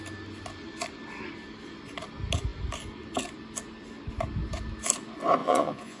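Plastic measuring spoon stirring dry powder in a small glass bowl, scraping and clicking irregularly against the glass, with a couple of low bumps as the bowl is handled on the counter.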